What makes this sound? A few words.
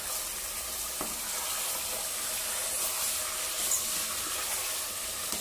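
frying meat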